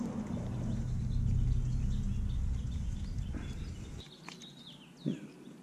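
A low rumble that cuts off about two-thirds of the way through, with a few small metal clicks and a knock as an Allen key turns the timing chain tensioner bolts on a scooter engine. A few faint bird chirps come near the end.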